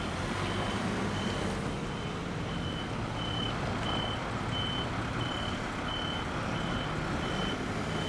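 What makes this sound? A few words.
reversing alarm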